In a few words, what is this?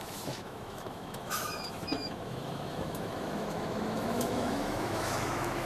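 truck engine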